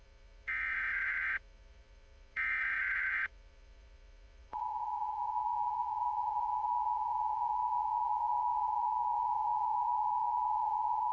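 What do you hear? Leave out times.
Emergency Alert System test over AM radio.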